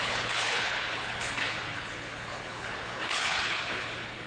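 Ice hockey skate blades scraping hard across the ice, two sharp hissing scrapes about half a second in and just past three seconds, over a steady low hum.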